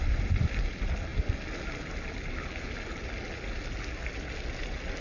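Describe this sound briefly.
Steady hiss of splashing water.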